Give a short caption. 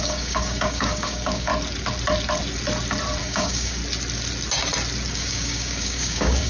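Butter melting with a faint sizzle in a nonstick frying pan while a slotted spatula pushes it around. The spatula knocks and scrapes against the pan.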